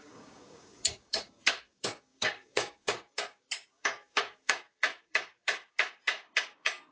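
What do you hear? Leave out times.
Hammer striking a torch-heated iron bar clamped in a vise, bending it to shape for a trigger guard.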